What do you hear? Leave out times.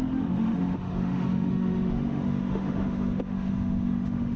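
Wind rushing over an action-camera microphone on a moving bicycle, with the hum of a motor vehicle's engine mixed in.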